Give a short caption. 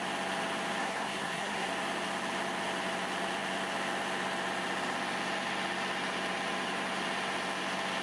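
The Toro Progrind 5000 tub grinder's 650-plus-horsepower Cummins diesel engine running steadily, an even, unchanging drone with several steady tones.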